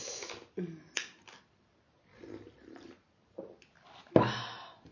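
Close-up eater's mouth sounds after a meal: breaths out and a few sharp lip or tongue clicks, with a louder breathy exhale about four seconds in.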